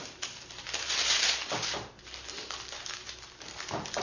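Small plastic bags of diamond painting drills crinkling and rustling as they are handled and laid out, loudest about a second in.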